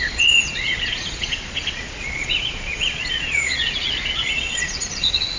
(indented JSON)
{
  "title": "Saint-Laurent-le-Minier, France - Birds on the morning",
  "date": "2011-05-12 04:50:00",
  "description": "Birds awakening, early on the morning, pure poetic moment.",
  "latitude": "43.92",
  "longitude": "3.62",
  "altitude": "358",
  "timezone": "Europe/Paris"
}